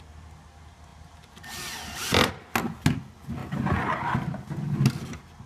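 Cordless drill driving a screw into a cedar hive panel in a short, loud burst about one and a half seconds in. Sharp clicks and a stretch of clattering, scraping handling noise follow.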